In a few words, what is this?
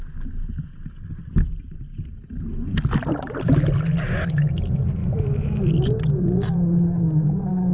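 outboard motor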